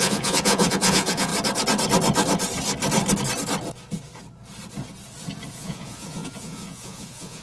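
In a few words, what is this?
sandpaper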